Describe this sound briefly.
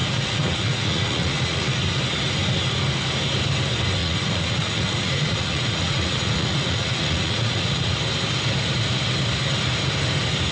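Loud, unchanging drone of rumbling noise with a deep low rumble and a bright hiss on top, played through a venue's sound system as part of a live noise performance.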